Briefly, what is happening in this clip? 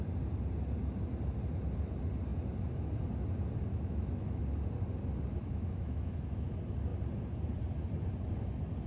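Deep, steady drone of a high-wing light aircraft's engine and propeller in cruise, heard from inside the cabin.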